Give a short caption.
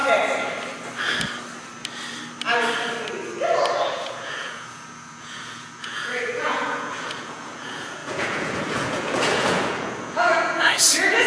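Voices of people talking indistinctly in a large hall.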